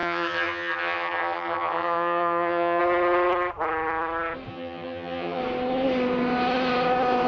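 Racing motorcycle engine held at high revs, a steady high-pitched buzz that climbs slowly, dips sharply for an instant about three and a half seconds in, then returns as a lower, quieter note that gradually builds.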